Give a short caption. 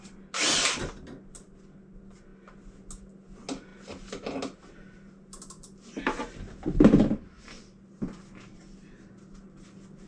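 Irregular clanks, knocks and scrapes of a steel drain-cleaning cable and hand tools being handled under a kitchen sink, with a few louder sharp rattles, over a steady low hum.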